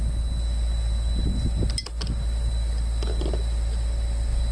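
Steady low mechanical hum in the background, with a few light clicks and scrapes about one and a half to two seconds in as a screwdriver works at the plastic engine housing of a Stihl MM55 two-stroke power sweeper, the sharpest click near two seconds.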